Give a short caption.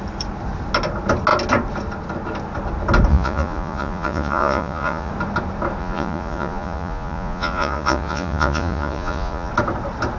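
Scattered metallic clicks and light knocks from a spanner and gloved hands working on a nut and pipe fittings inside a combi boiler's casing.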